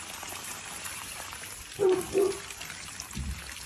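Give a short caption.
Water from a garden hose running into a plastic tub.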